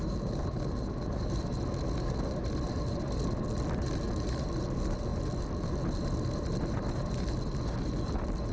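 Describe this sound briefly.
Steady road noise from a moving camera: heavy wind rumble on the microphone with a continuous rattle, and a few faint steady tones, unchanging throughout.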